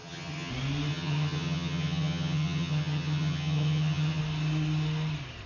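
Random orbital sander with a dust-extraction hose, sanding body filler on a car panel. It spins up about half a second in and runs at a steady pitch with an airy hiss. Near the end it winds down, then spins up again just before the end.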